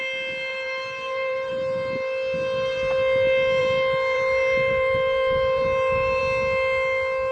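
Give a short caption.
ACA Screamer S-2 outdoor warning siren winding up fast to a single steady tone and holding it as a short steady alert during a test.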